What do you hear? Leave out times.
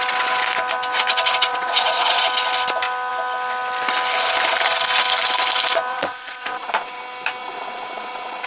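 Wooden cleaver handle being hand-sanded, in repeated rubbing strokes.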